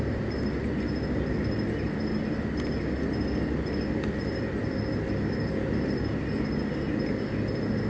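Crickets chirping at night: a high, evenly pulsing chirp with a fainter steady trill below it, over a low steady hum.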